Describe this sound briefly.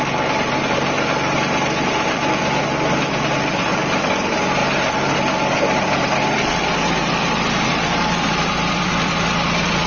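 Small engine-driven foam shredder running steadily while scraps of foam are fed into its hopper and chopped into crumbs, with a few faint ticks.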